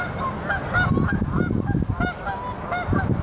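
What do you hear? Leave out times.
A large brood of Canada goose goslings peeping, many short high calls overlapping without a break, among adult Canada geese.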